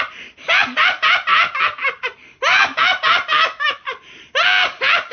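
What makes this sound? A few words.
laughter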